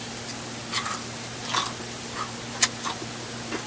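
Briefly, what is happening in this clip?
Close-miked chewing of a crispy breaded fried chicken wing: scattered sharp crunches and wet mouth clicks.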